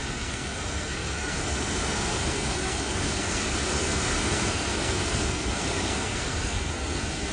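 Approaching thunderstorm: a steady rushing rumble that swells about a second in and eases slightly near the end.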